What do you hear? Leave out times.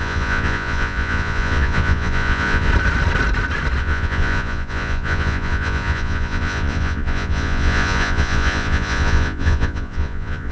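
Strong wind buffeting the camera microphone: a loud, uneven low rumble with a steady higher hiss over it.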